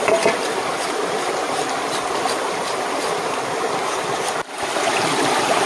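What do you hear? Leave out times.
Shallow stream running over rocks, a steady rushing, with faint scraping strokes of a knife blade on the singed skin of a pig's leg.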